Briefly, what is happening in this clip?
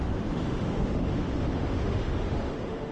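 Sea waves breaking on rocks and washing up a small sandy shore.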